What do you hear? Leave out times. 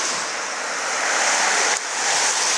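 A convoy of cars driving past close by, a loud steady rush of tyres and engines that swells and eases as each car goes by.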